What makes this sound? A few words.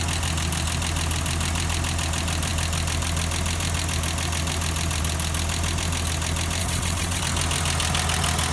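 car engine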